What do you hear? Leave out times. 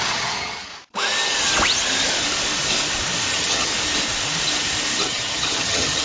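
Aldi Ferex 216 mm sliding mitre saw running with a vacuum cleaner hooked up to its dust port, a steady machine whine with a regular pulsing through it, as the blade makes repeated depth-stopped cuts to clear a lap joint in a piece of softwood.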